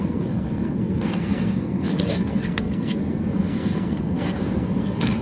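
Steady low hum inside a car's cabin, with a few brief clicks and scrapes scattered through it from a fork and a paper food bowl being handled while eating.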